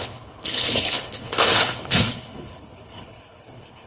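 Four short bursts of rattling, clattering handling noise in the first two and a half seconds, then only faint room tone.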